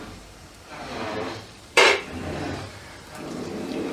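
A utensil knocks once, sharply, against a nonstick wok about two seconds in, over the soft sizzle of an onion-and-potato masala frying in oil as chilli powder is added.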